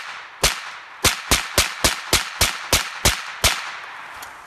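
Suppressed semi-automatic pistol firing eleven shots: two spaced shots, then a quick string at about three to four shots a second. Each shot is a sharp report that rings off into an echo.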